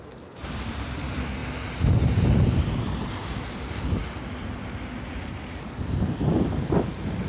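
Wind buffeting the microphone over a steady hiss of street and traffic noise in falling snow, with strong gusts about one and a half seconds in and again near the end.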